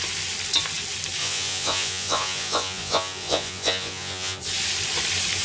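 Fried rice sizzling in a wok while a metal wok ladle stirs and turns it, the ladle clinking and scraping against the wok in a quick run of strokes. The sizzle dips briefly about four seconds in.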